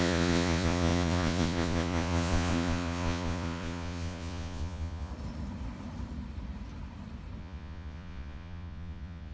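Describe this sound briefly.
Freight train cars rolling past at close range, with wheels clicking over rail joints.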